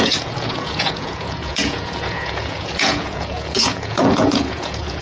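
A spatula stirring grated bottle gourd cooking in milk in a kadhai: wet scraping with several sharp knocks of the spatula against the pan, spaced irregularly, with a quicker cluster near the end.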